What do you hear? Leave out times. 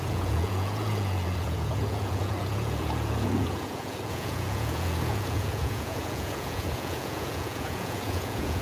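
Motorcycle engine revving unevenly under throttle while the bike is pushed through a fast, shallow, rocky stream.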